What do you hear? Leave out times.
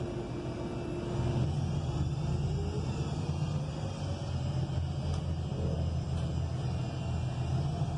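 Transit bus's Cummins Westport L9N natural-gas engine and Voith automatic transmission heard from inside near the rear.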